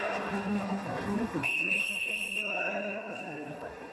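A single whistle blast, one steady high note lasting about a second and trailing off, signalling a halt in the kumite sparring bout, over hall chatter.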